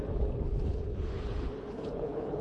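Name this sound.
engine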